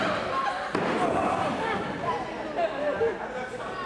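Two heavy thuds on a wrestling ring mat, one at the start and one about a second in, over spectators shouting and talking.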